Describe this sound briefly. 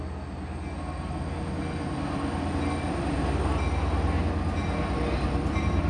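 EMD DE30AC diesel-electric locomotive idling with a steady low drone.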